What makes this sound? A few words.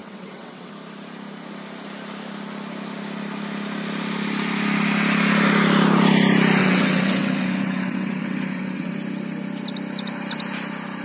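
vehicle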